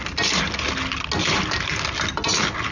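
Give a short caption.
Metal spoon and knife clinking and scraping against a wok as crab pieces in their shells are tossed and stirred, an irregular clatter of many small knocks throughout.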